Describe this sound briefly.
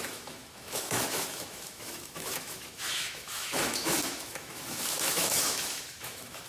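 Packing tape and plastic wrapping being cut and torn off a large taped parcel: irregular ripping and crinkling, with a few knocks against the table.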